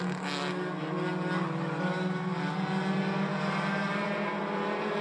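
A small pack of four-cylinder compact race cars running together on the track, their engines making a steady, loud drone that rises a little in pitch near the end.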